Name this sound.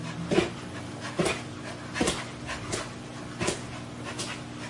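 dog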